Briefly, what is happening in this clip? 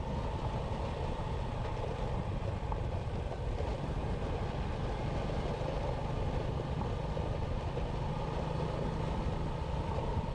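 Motorcycle riding along at a steady pace, its engine running evenly under a constant rumble of road and riding noise, recorded by a camera mounted on the bike.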